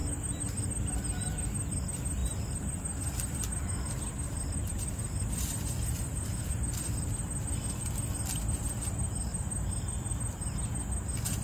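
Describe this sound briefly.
Rural outdoor ambience: a steady, unbroken high-pitched insect drone over a low rumble, with a few faint bird chirps.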